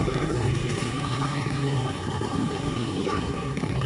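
Mercury Merc 110 two-stroke outboard motor running steadily.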